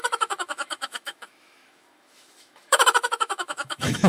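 Laughter in two bursts of rapid ha-ha pulses: one at the start that fades over about a second and a half, and another starting near the end.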